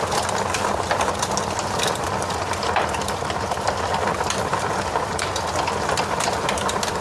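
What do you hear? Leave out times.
Fire crackling: a steady hiss full of small irregular crackles, with a few louder pops scattered through.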